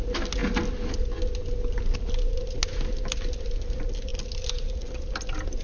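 Plastic water jerrycan and bottle being handled: scattered light clicks and crinkles over a steady hum.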